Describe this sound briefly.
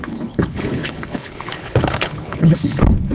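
Car keys jangling and clattering, with knocks and handling sounds of someone getting into a Volkswagen sedan.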